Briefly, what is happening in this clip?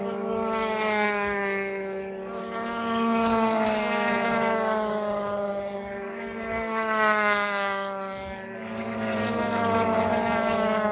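BTCC touring cars with 2.0-litre turbocharged four-cylinder engines passing one after another at racing speed. Each engine note swells to a loud peak and falls in pitch as the car goes by, several times over.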